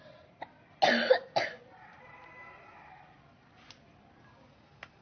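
A boy coughs twice in quick succession about a second in, while eating.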